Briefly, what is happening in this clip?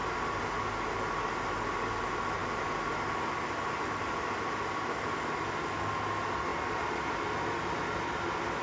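Lagun FTV-2 CNC knee mill running a program, its table axes moving: a steady machine hum and noise with a high whine that wavers slightly in pitch.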